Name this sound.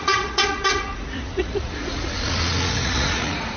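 car horn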